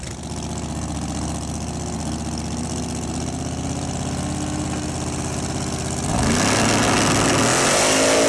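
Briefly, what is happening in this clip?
ProCharger F-1X supercharged Hemi V8 of an X275 drag-radial Dodge Challenger running steadily at the starting line.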